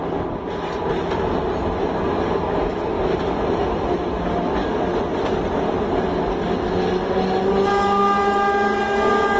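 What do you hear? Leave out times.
Heliopolis tram running along its rails, heard from the driver's cab: a continuous rumble and rattle.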